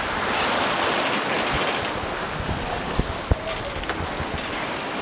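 Wind buffeting the microphone and sea rushing past a sailboat's hull, a steady loud rush, with two sharp knocks about three and three and a half seconds in.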